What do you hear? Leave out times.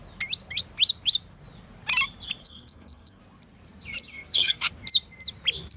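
Asian glossy starling singing: a rapid, varied string of short high whistles, chirps, rising and falling glides and buzzy chattering notes, kept up without a break.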